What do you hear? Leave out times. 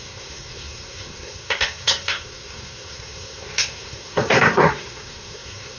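Light metallic clicks and taps from a T-handle hex key working the socket-head bolts of a milling machine's ball-screw nut mount.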